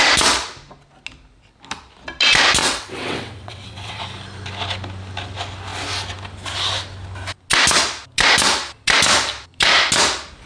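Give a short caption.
A small pneumatic nailer fires nails into wooden molding, each shot a sharp crack.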